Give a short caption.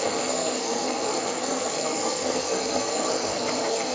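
Milling machine spindle running with a fly cutter while the table power feed traverses the workpiece along the x-axis.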